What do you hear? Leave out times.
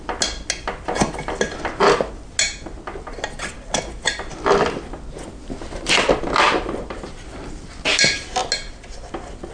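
Metal tire levers clinking and scraping against the metal rim of an electric unicycle's hub-motor wheel as the tire is pried off, in many short, irregular knocks and scrapes.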